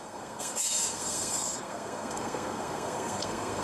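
Steady background noise of an outdoor street setting, with a brief sharp hiss about a second in.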